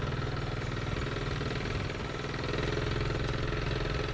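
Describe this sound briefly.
Piaggio MP3 500 three-wheel scooter's single-cylinder engine running as it rides off along a dirt road, with tyre and gravel noise from the front wheels.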